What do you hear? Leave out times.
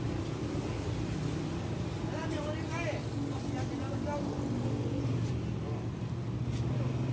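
Voices of several people talking, unclear and off-mic, over a steady low hum that runs without a break.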